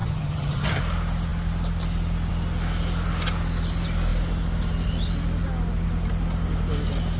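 Radio-controlled race cars running on a track, their motors whining higher and lower as they speed up and slow down, over a steady low hum.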